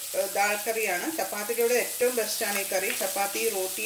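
Chopped onion frying in ghee in a nonstick wok, sizzling as a spatula stirs it, with a woman's voice talking over it throughout.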